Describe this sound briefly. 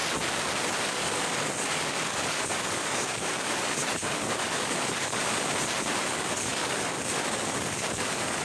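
CNC laser cutting machine cutting steel sheet: a loud, steady hiss of the cutting jet at the nozzle, with brief dips now and then.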